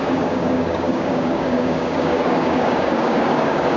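Twin Pratt & Whitney PT6A-65AR turboprop engines and their propellers running steadily, heard from inside the cockpit, with the power levers pulled fully into reverse and the propellers in reverse pitch. A constant drone with a few steady tones in it.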